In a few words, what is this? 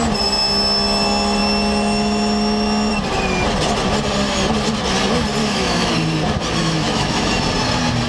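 race car engine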